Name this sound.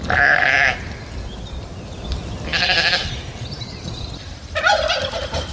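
sheep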